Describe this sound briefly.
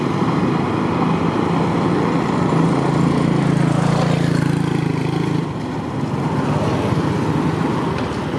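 Small motorbikes and scooters passing one after another on a street, each engine note swelling and sweeping in pitch as it goes by, over a steady hum of traffic.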